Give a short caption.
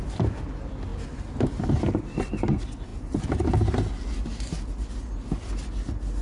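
Handling noise from wiping a metal motorcycle engine guard with a wet paper towel: rubbing and rustling, with scattered light clicks and knocks as the bar and bottle are handled.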